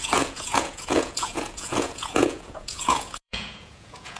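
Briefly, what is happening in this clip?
Ice being bitten and chewed close to the microphone: a fast, continuous run of crisp crunches.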